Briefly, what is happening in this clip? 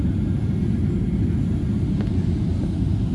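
Steady low rumble of engine and airflow noise inside a Southwest Airlines Boeing 737's cabin, heard from a seat over the wing as the jet descends to land.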